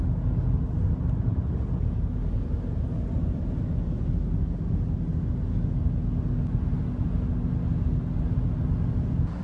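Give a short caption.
Steady road and engine noise inside the cab of a 2009 Chevy one-ton flatbed dump truck cruising at highway speed, with a low, even engine hum.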